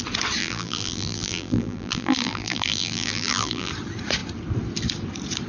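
Blue painter's tape being pulled off its roll and wound around a bat handle: intermittent crackles and ticks as the tape peels away from the roll.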